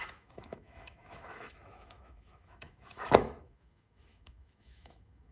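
Hands flexing a silicone mould and popping cured epoxy resin cabochons out of it: soft rubbing and small clicks, with one sharper knock a little past halfway.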